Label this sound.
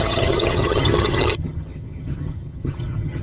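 water dispenser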